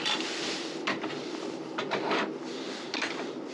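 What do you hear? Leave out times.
Jars, lids and a coffee maker being handled on a camp table: scattered clicks and knocks, with a couple of short stretches of rubbing or scraping, over a steady low hum.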